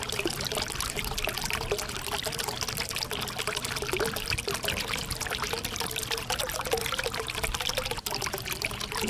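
A thin stream of water from a mini submersible pump pouring out of a small pipe and splashing onto wet sand, a steady trickle with small splashes.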